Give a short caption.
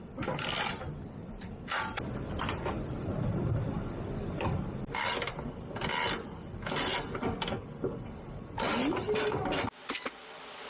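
Socket ratchet clicking in quick repeated bursts of strokes as the nuts on a new exhaust pipe sleeve clamp are tightened.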